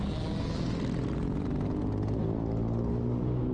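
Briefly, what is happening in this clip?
Car driving along a city street: steady road and engine noise.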